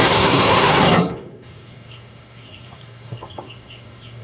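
Cordless drill running hard as a long drill bit bores through a wall, stopping about a second in. Afterwards, faint short bird chirps.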